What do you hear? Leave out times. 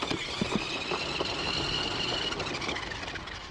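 New Bright Tumble Bee RC stunt car's battery-powered drive motors whining as it is driven, with its knobbly tyres clattering over rough concrete.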